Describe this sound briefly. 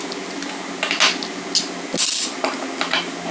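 Irregular small clicks and taps of a metal pick, tweezers and a small flat blade against the plastic gearbox housing and tiny gear parts of a cordless screwdriver being taken apart, with a few sharper clicks among them.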